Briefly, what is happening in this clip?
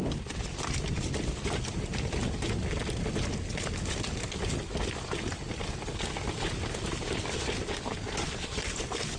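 Mountain bike riding down a rocky trail: the tyres roll and knock over loose stones and the bike rattles, a constant clatter of small knocks over a low rumble.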